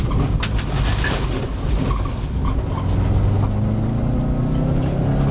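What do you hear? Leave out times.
Subaru Impreza WRX STI's turbocharged flat-four heard from inside the cabin under hard driving, revving up and falling back repeatedly through gear changes. Many sharp clicks and knocks of stones and mud striking the body and underside.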